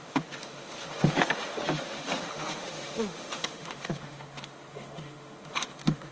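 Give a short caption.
Electric boat motor humming steadily.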